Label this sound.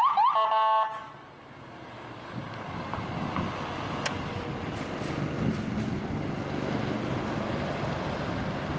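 ambulance siren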